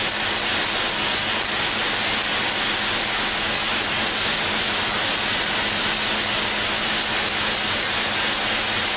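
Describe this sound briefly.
Burgsmüller L5.4 thread-whirling head milling the flight of a metal screw element: a loud, steady, high-pitched cutting noise with a fast, even pulse as the inserts strike the workpiece.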